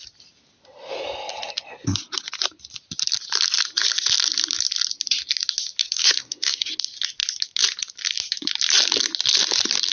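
Foil wrapper of a hockey card pack being torn open and crinkled by hand: a dense, high crackle that starts about two and a half seconds in and goes on for several seconds.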